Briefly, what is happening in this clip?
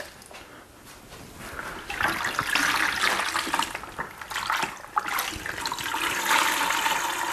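A foam Husaberg air filter, soaked in R3 filter cleaner, being squeezed and worked by gloved hands in a bucket, the liquid squelching and sloshing with small splashes as the oil is washed out of the foam.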